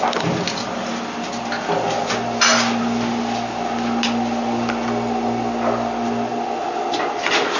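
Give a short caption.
Schindler hydraulic elevator's machinery humming steadily as the car runs.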